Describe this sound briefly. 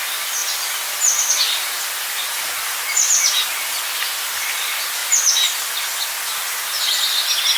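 Birds singing over a steady background hiss.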